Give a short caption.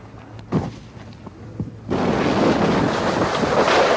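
Wind rushing over a camcorder microphone as the camera rides along behind a snowboarder.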